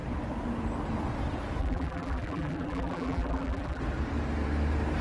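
Steady low rumble of street traffic, growing a little louder near the end as a vehicle draws closer.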